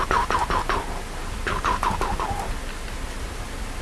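Paintbrush dabbing acrylic paint onto a canvas: a quick run of short, faint strokes, each dropping a little in pitch, for about a second, then a second run a little later.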